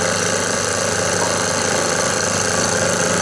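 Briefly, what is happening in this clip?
Philcraft Penny miniature oscillating engine running steadily on air from a small electric compressor built into its base, with a fast, even mechanical chatter and hum.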